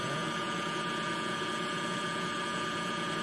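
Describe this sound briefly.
Home-built CNC lathe spindle spinning up.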